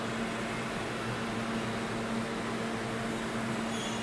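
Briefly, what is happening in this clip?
New York City subway train standing at an underground station platform, its idling cars giving a steady hum of ventilation and electrical equipment with a constant low tone.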